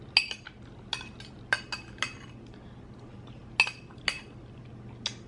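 Metal spoon clinking and scraping against a bowl as the bowl is tilted and the spoon scoops from it: about ten sharp, irregular clinks.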